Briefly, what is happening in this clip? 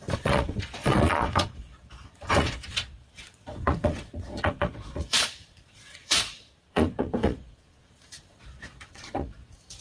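Green bamboo being chopped and split.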